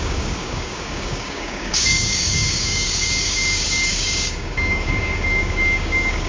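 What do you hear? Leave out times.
Diesel transit buses idling at a stop with a steady low rumble.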